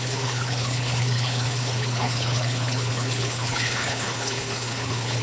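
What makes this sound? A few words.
stream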